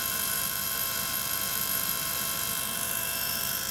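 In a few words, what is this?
pump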